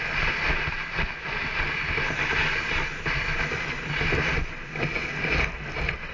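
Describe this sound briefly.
Steady rushing noise of a dog sled travelling over packed snow and ice: the runners sliding and scraping, with wind buffeting the microphone and occasional brief knocks from the sled.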